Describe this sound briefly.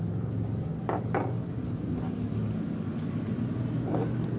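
A steady low background hum.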